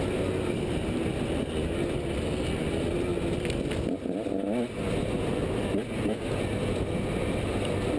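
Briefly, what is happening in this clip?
Enduro dirt bike engine revving up and down with the throttle as it rides over a rocky trail, heard from a helmet-mounted camera, with frequent knocks as the bike bounces over the rocks.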